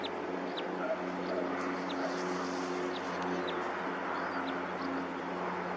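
Small bird giving short, high, falling chirps every few tenths of a second over steady outdoor background noise. Under it runs a low, even hum that breaks off now and then.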